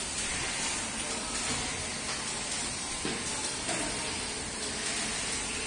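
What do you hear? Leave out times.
Bottling-line machinery in a packaged drinking water plant running steadily, a continuous hiss over the mechanical noise, with occasional faint clicks.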